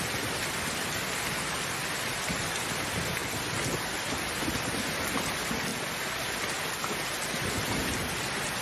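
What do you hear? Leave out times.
Steady heavy rain with a low, rolling rumble of thunder.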